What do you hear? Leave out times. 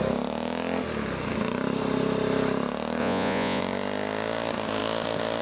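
Speedway motorcycle engine running hard on an ice track.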